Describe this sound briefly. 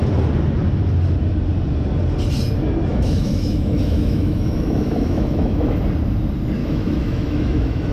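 Long freight train of autorack cars rolling slowly past: a steady rumble of steel wheels on the rails.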